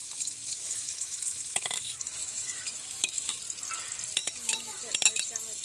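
Sliced onions and garlic sizzling in hot oil in an aluminium pot, a steady hiss broken by scattered clicks and scrapes as green chillies are tipped in from a steel bowl and a spoon stirs in the pot.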